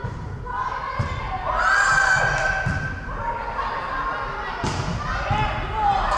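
Volleyball being played in a rally: several dull thuds of hands and forearms striking the ball, mixed with players calling out, with one loud shout about two seconds in.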